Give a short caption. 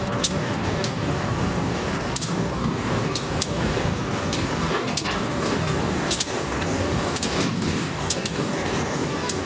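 Providence & Worcester diesel locomotive passing slowly at close range, its engine running steadily, with irregular sharp clicks and clanks from the wheels on the rails.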